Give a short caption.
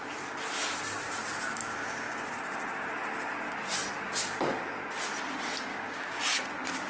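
Hands spreading and pressing sushi rice onto a sheet of nori: faint soft pats and scattered light taps over a steady low room hum.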